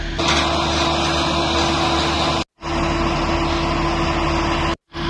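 Steady drone of heavy construction machinery running, with a constant low hum. It drops out twice into a moment of dead silence.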